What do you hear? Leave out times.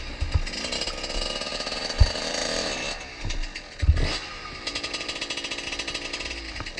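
Dirt bike engine revving up and down in repeated short bursts under load on a steep, rutted uphill trail, with the odd knock from the bike over roots and rocks.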